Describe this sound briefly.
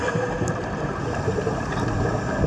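Scuba diver breathing underwater through a regulator: a hiss with each inhalation and a low rumble of exhaled bubbles.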